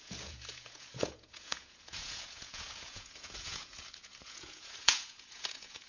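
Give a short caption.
Thin white tissue paper crinkling and rustling close to a microphone.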